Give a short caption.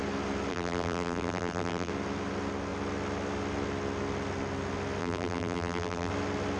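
Air Conception Nitro 200 paramotor's two-stroke engine and propeller running steadily in flight.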